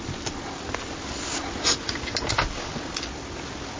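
A printed heat-transfer sheet being handled and pressed flat on a hoodie: a soft paper rustle, then a quick run of sharp clicks and taps, the loudest a little past halfway.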